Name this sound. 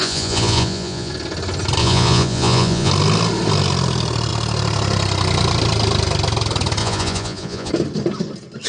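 tractor engine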